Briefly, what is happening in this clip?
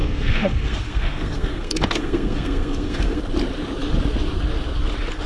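Mountain bike rolling over a dirt singletrack trail, heard through heavy wind buffeting on the action camera's microphone, with occasional clicks and knocks from the bike over bumps.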